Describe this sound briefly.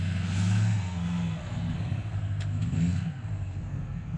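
Ford F-450 Power Stroke diesel engine revving up and down repeatedly as the heavy dually crawls over rocks. A few sharp pops or knocks come through, the kind of popping the owner puts down to a broken sway bar bushing.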